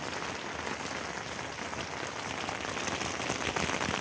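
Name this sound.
rain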